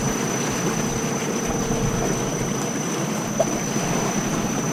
Vaxön-Tynningö-Bogesund-Granholmen, Vaxholm, Suecia - cableway at sea
Curiós transport marítim que es mou gràcies a un cable.
Curious shipping moving through a cable.
Curioso transporte marítimo que se mueve gracias a un cable.
Vaxholm, Sweden, 15 August 2016